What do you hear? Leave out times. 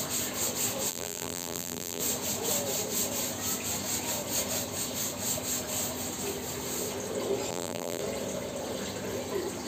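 Hand brush scrubbing a fabric sofa's upholstery with liquid detergent.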